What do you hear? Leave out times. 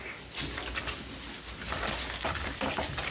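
Gloved hands and a plastic rice paddle spreading and patting cooked rice onto a sheet of seaweed on a bamboo rolling mat: a run of soft pats and light clicks.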